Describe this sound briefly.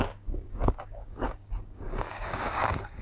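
Refrozen white ice being bitten and chewed close to the microphone, with a metal spoon digging into it in a plastic tub: a quick, irregular run of sharp crunches.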